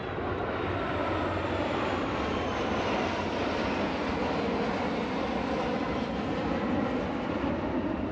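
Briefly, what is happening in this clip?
Jet noise of the Black Eagles' KAI T-50B jets flying past in formation.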